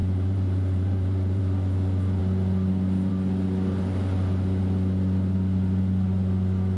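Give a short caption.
Small floatplane's engine and propeller drone heard inside the cabin in flight: a loud, steady low hum with a slow, even rise and fall.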